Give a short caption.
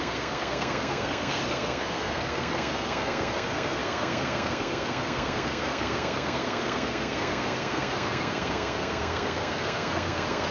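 Steady rain falling: an even, unbroken hiss at a constant level.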